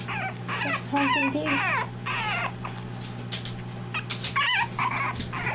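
French bulldog puppy whining in a string of high, wavering whimpers, with the loudest one near the end: a puppy crying for attention.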